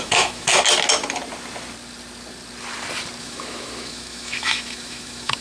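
Metal parts being handled: a few sharp clinks and knocks in the first second, then only a faint steady hum, with two small clicks near the end.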